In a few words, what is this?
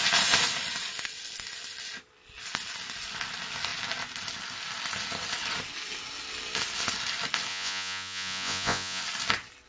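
welding arc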